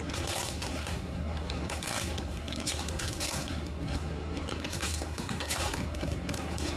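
Plastic wrapper of a trading-card value pack crinkling and tearing as it is ripped open by hand: a string of irregular sharp crackles.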